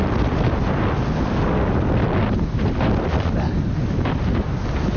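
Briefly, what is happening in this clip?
Wind buffeting a helmet-mounted camera's microphone on a downhill mountain bike at speed, over the noise of knobby tyres on a dirt and gravel trail. The bike rattles and knocks over bumps throughout.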